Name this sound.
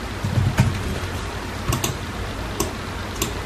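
keyboard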